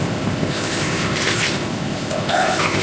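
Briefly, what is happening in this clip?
Silicone whisk stirring thick cake batter in a plastic bowl: faint, soft squishing with a few light taps of the whisk against the bowl.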